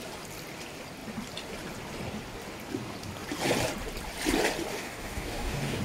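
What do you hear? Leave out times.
Small waves lapping and trickling over the pebbles and rocks of the shoreline.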